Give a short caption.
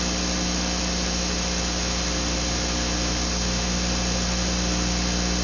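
Steady electrical hum with an even hiss over it and nothing else: the noise floor of an old videotape transfer with no game sound on it.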